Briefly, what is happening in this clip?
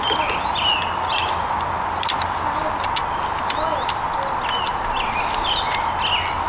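Small birds chirping over and over, in quick falling notes. A few sharp metal clicks come from work on the motorcycle's brake lever.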